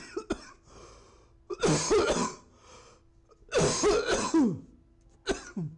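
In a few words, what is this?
cough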